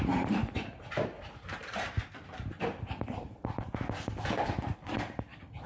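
Shih Tzu puppy running and scrambling in play, its claws clicking and scrabbling on a tile floor. The sound is irregular scuffling with scattered sharp clicks, and a cluster of louder clicks between about three and a half and five seconds in.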